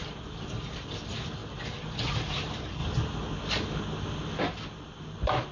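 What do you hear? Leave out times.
Steady running or bubbling of water in a kitchen, with a few sharp knocks and clinks of pots and dishes.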